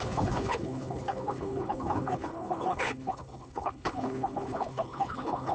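A flock of Freedom Ranger meat chickens clucking, many short overlapping clucks coming thick and fast.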